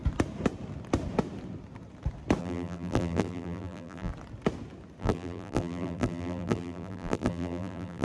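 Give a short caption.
Aerial firework shells from Kikuya Obata Fireworks launching and bursting in quick succession.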